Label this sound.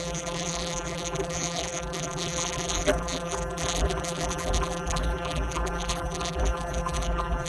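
insects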